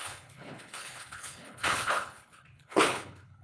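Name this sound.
counter wiping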